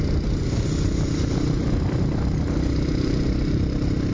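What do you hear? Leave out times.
Motorcycle cruising at a steady speed of about 57 km/h: the engine runs evenly under a heavy, steady low rumble of wind on the microphone.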